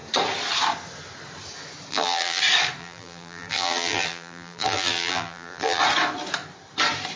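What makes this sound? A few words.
ladle stirring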